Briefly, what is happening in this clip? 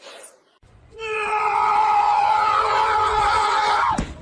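Kitten mewing: a few short high mews.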